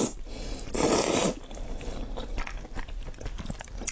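Mouthfuls of thick black bean sauce noodles (zhajiangmian) slurped up, once at the start and again for about half a second a second in, then chewed with many short wet clicks and smacks. Another slurp begins near the end.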